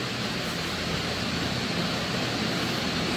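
Steady, even rushing background noise of a large room, with no distinct events.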